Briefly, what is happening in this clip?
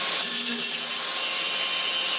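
Electric power tool cutting, its motor running at a steady speed under a rasping cut.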